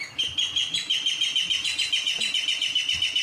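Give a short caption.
Okinawa rail calling.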